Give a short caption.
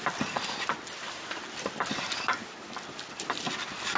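Kitchen knife slicing raw chicken breast on a wooden log-slice cutting board.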